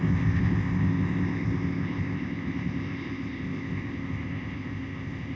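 Kubota DC-70 rice combine harvester's diesel engine and threshing machinery running steadily at a distance as a low, even drone that slowly grows quieter.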